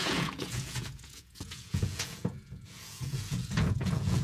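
A plywood sheet being manoeuvred into place against a van wall: scraping and rubbing, with a few sharp knocks about two seconds in.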